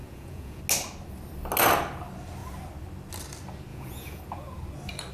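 Side cutters snipping a new steel guitar string to length at the headstock: one sharp snip about a second in, then a second short noise about a second later.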